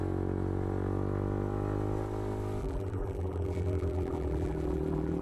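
Motorcycle engine running steadily while under way, its pitch dipping after about four seconds and rising again near the end as the revs fall and pick back up.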